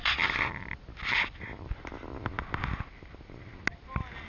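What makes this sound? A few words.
knock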